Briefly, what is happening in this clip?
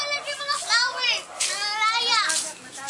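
High-pitched voices of young people calling out and squealing at play.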